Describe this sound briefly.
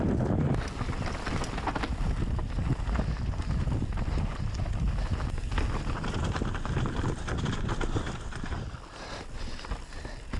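Mountain bike riding down a dirt and rocky trail: wind buffeting the microphone over the tyres crunching on the ground, with steady clattering and knocking as the bike rattles over stones and bumps.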